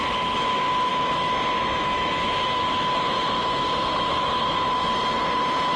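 B-52H Stratofortress's eight TF33 turbofan engines running at low power as it taxis: a steady high whine over an even rushing roar.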